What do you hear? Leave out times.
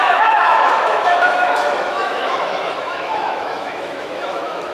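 Voices shouting across a large echoing sports hall during an amateur boxing bout.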